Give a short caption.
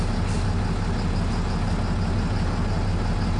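Diesel engine of the bus being ridden, heard inside the cabin, idling with a steady drone.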